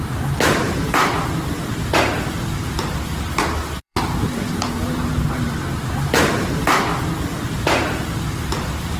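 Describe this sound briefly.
Hard fastballs smacking into a catcher's mitt.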